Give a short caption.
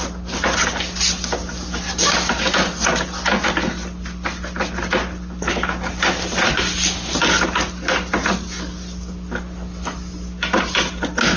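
Irregular small metallic clicks and taps as a horn's mounting bracket and bolt are handled and fitted into place by hand, over a steady low hum.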